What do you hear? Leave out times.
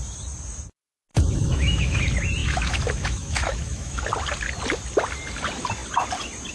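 Outdoor jungle ambience.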